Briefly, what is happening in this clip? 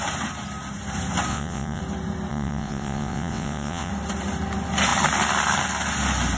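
Compact track loader's diesel engine running under load while its forestry mulcher drum shreds brush, rising into louder, harsher surges several times as it bites into material. A backup beeper chirps in short bursts at intervals as the machine reverses.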